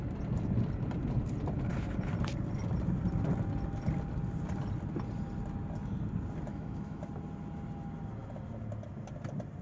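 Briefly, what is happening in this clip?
Vehicle engine running and tyres rolling slowly over a dirt track, heard from inside the cab, with scattered small clicks and rattles.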